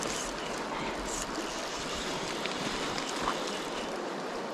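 Stream water flowing, a steady rush, with a few faint ticks.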